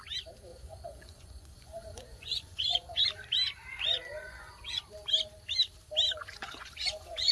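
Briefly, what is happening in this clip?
Duckling peeping.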